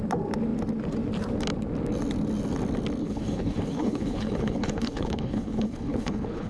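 Bicycle rolling along a dirt trail: a steady low tyre rumble with scattered clicks and rattles from the bike and the ground.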